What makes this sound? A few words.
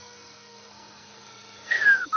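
whistling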